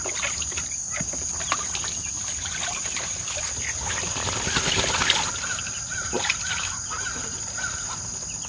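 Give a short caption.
Ducks splashing as they bathe in a plastic kiddie pool, with a steady high insect drone throughout. A short run of repeated bird calls comes in just after the splashing.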